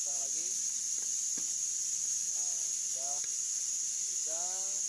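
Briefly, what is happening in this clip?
A loud, steady high-pitched hiss runs throughout, with voices talking in the background and a couple of light clicks.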